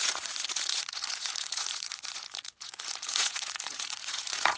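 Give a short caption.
Thin clear plastic bags crinkling as fingers squeeze and turn the small toy figurines sealed inside them.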